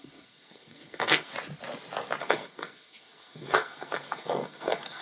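A dog rolling and wriggling on its back on carpet, its body and fur rubbing and scuffing against the pile in quick rough scrapes. The scuffing comes in two flurries, about a second in and again from about three seconds in.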